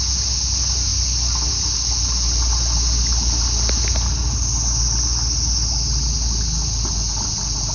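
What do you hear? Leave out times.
Steady, high-pitched chorus of insects shrilling without a break, with a low rumble underneath.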